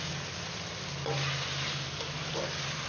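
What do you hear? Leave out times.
Chicken, onion and tomato masala sizzling in oil in a metal karahi while a metal spatula stirs it, scraping and clicking against the pan at irregular intervals. This is the bhuna stage: the spiced masala is being dry-fried without water on low heat.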